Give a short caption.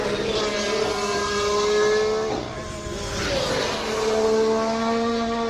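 Formula One cars passing at speed one after another.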